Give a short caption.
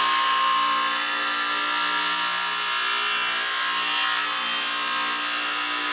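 Two electric grinding discs grinding the wings of a hammer union nut square as the nut is turned: a steady high whine with grinding.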